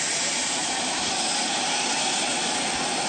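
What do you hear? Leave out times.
Two-seat F/A-18 Hornet's twin jet engines running at idle, a loud steady rush of jet noise.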